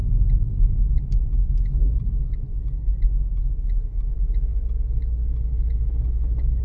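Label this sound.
car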